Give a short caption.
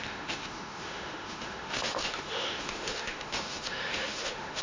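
Fingers and hands dabbing and rubbing paint across a canvas.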